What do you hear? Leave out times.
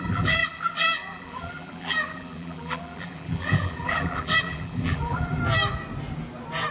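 A flock of Canada geese honking, many short calls overlapping.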